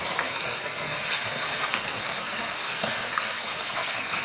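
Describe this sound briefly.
Landslide debris (earth and rocks) sliding down a steep slope onto a highway: a steady rushing hiss with irregular low rumbling underneath.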